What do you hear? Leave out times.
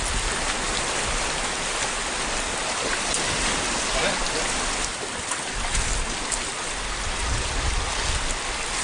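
Sea surf washing over the rocks, with wind buffeting the microphone.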